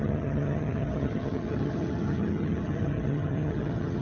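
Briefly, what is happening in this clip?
Truck-mounted borehole drilling rig's engine running steadily under load, a heavy droning hum.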